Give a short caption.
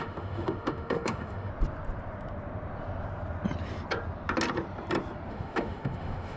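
A steel wrench clinking on bolts and knocking against the grain pump's sheet-metal housing as the bearing flange bolts are worked loose and tightened: irregular sharp metallic clicks and taps, some in quick clusters.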